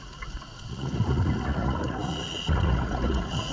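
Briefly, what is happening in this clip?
Scuba diver breathing through a regulator underwater: hissing inhalations alternate with low bubbling exhalations, with two strong bursts of exhaled bubbles.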